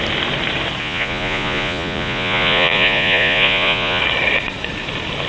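Chicken leg quarters sizzling and crackling as they brown in hot fat in a cast iron Dutch oven. A single sharp click comes about four seconds in, while tongs turn a piece.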